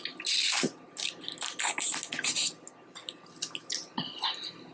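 Close-up eating sounds of boiled crawfish in garlic butter sauce: irregular wet smacks, sucks and clicks of chewing, busiest in the first half and trailing off near the end.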